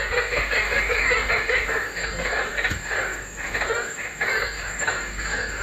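Several white-lipped tree frogs calling against each other in a chorus of rapid, repeated calls: males competing to attract a female.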